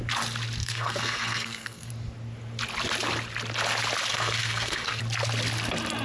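Water splashing and sloshing beside a boat in two bouts, the second longer and louder, with sharp clicks mixed in, over a steady low hum.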